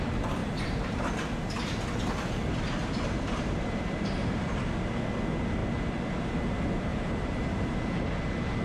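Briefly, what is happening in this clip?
Steady factory-floor noise from rotational moulding machinery: a constant low rumble under a thin, steady high whine.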